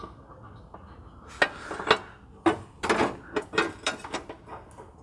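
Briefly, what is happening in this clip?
Metal underbody brace bar being fitted back into place under the car.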